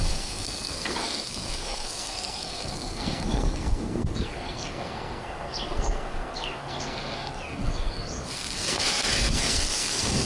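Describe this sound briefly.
Butter-coated cake slices sizzling on a hot gas grill grate.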